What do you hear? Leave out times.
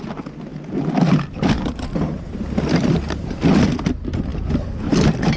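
Plastic toys, CD cases and boxed items clattering and rustling irregularly as a hand rummages through a plastic tub.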